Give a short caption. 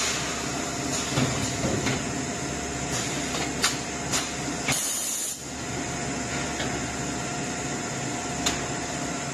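Steady hiss and hum of a hot-air bag-sealing machine running, with plastic diaper-pack bags crinkling as they are handled. A few short, loud bursts of noise stand out.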